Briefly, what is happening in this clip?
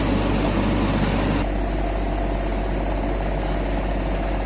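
Diesel engine of a railway track tamping machine running steadily.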